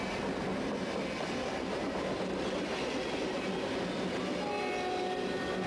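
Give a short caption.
Freight train rolling past close by, freight cars clattering over the rails in a steady rumble.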